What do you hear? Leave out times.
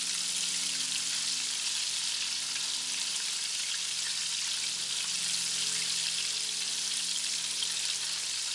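Breaded chicken strips deep-frying in hot oil in a turkey-fryer pot: a steady, crackling sizzle of bubbling oil.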